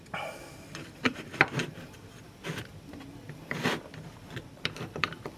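Scattered small clicks and knocks of metal parts as a cultivator gearbox's worm shaft and bearing are handled and seated into the greased aluminium housing.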